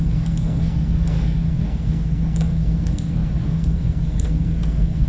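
Scattered computer mouse clicks and key presses, about a dozen at irregular intervals, over a steady low hum.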